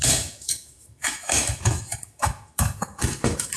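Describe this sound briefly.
Hands handling a Pioneer DEH-1650 car CD receiver with its cover off.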